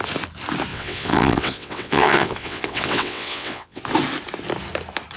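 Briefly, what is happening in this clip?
Handling noise from a zippered fabric bag of fingerboard gear being rummaged through: scrapes, rustles and small clinks of plastic and metal parts such as a fingerboard tool. It comes in separate bursts with short gaps of dead silence.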